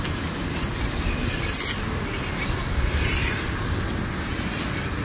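Outdoor ambience: a steady low rumble, with one brief, sharp high clink about one and a half seconds in and a few fainter high ticks.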